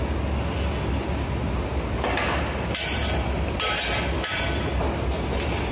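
Steady hiss and hum of a cutting torch cutting a circle in steel plate. Between about two and four seconds in come a few sharp metallic clinks of metal knocking on the steel grate of the cutting table.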